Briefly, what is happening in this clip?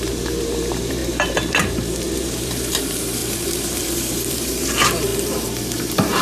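Salmon fillets and shrimp sizzling in oil in a nonstick frying pan.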